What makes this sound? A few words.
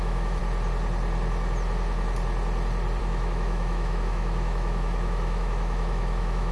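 backhoe engine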